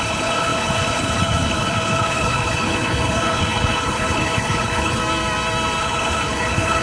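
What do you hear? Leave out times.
Quadcopter's brushless motors and propellers whining steadily as it hovers in place, several pitches sounding together.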